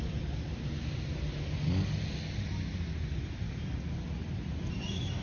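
Outdoor city street noise: a steady low rumble, with faint voices now and then.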